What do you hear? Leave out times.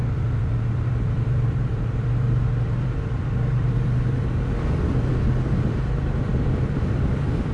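Motorcycle engine running at a steady cruising speed: an even, low drone whose pitch barely changes.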